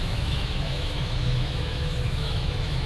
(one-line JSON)
{"title": "福德祠, Fengyuan District - In front of the temple", "date": "2017-01-22 11:59:00", "description": "In front of the temple, Bird calls, Market cries", "latitude": "24.25", "longitude": "120.72", "altitude": "222", "timezone": "GMT+1"}